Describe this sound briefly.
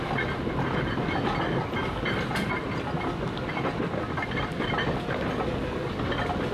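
Steam traction engine driving slowly past at close range: a continuous clatter of many small clicks and knocks from its motion and gearing, mixed with the hiss of steam.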